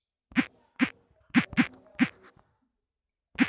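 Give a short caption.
Keystrokes on a smartphone's on-screen keyboard.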